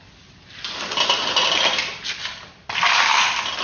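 Metal clattering and rattling from a bead roller's steel parts being handled, in two stretches; the second starts abruptly about three seconds in.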